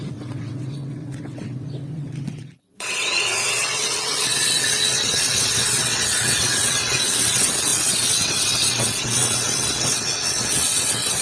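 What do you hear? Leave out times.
Electric angle grinder grinding the steel blade of a large hand-forged sword.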